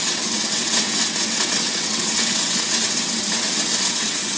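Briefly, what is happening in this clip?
Hobart Handler 140 MIG welder running .030 flux-core wire, welding a lift bracket to a steel mower deck.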